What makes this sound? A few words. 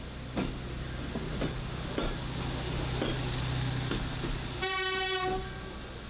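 railbus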